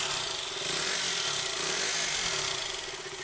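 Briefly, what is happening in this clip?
KTM Duke 200's single-cylinder four-stroke engine idling, revved in a series of about seven short throttle blips, each rising and falling back.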